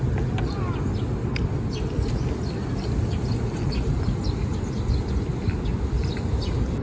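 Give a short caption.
Outdoor ambience: a steady low rumble, as of wind or distant traffic, with many short bird chirps scattered over it.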